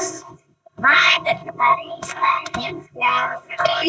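A high-pitched child's voice singing in long held notes over a video-call connection, breaking off briefly about half a second in and starting again a second in.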